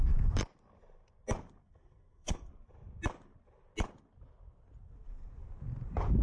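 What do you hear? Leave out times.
Semi-automatic pistol firing about fifteen single shots, heard from the shooter's own position.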